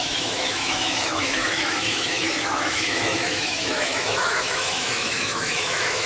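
Steady hiss of a water sprayer hose running, rinsing shampoo out of a dog's coat.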